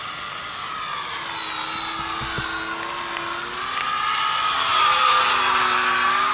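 Small brushless electric motor and propeller of a radio-controlled Extra 330 model plane whining in flight. It grows louder to a peak about four and a half seconds in as the plane comes close, its pitch dropping as it passes.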